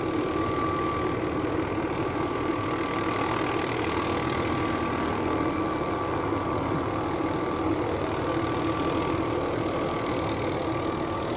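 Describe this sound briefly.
McDonnell Douglas MD 520N NOTAR helicopter running steadily: a constant high turbine whine over the broad rush of its main rotor, with no tail rotor in the sound.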